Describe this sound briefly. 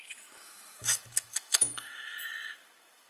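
Small metal pins and springs of a dimple lock cylinder clinking and dropping as it is taken apart.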